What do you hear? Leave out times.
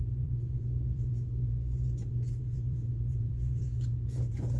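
Trading cards being handled.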